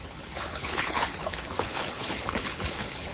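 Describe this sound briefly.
Footsteps sloshing through shallow water and mud, with wet grass and leaves brushing and snapping as someone pushes through dense undergrowth.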